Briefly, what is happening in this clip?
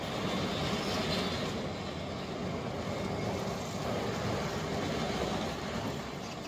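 Tractor scraping ice off a road surface: a steady grinding, rattling rumble of the scraper blade dragged over packed ice, with the tractor's engine running under it.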